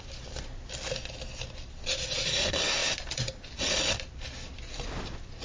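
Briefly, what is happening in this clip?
Calf leather lace being drawn through a drilled hole in a dried gourd's rim: rasping rubs of the lace sliding against the hard shell, with hands handling the gourd, in several irregular short bursts.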